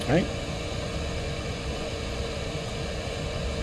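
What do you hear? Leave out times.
Steady background hum and hiss with a faint constant tone, unchanging throughout.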